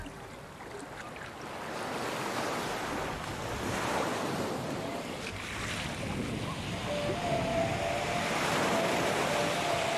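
Shallow sea water washing and splashing around the microphone, with wind on it; the wash swells twice, about three and a half seconds in and again near the end.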